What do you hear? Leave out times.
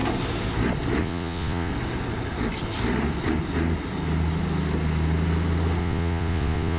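Heavy diesel engine of earthmoving machinery running at a steady low pitch, dropping out briefly a few times.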